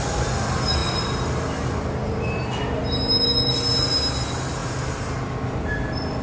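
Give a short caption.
New York City Subway train of R62-family cars running through the station: a steady rumble with short, high wheel squeals and several sharp knocks as the wheels cross rail joints.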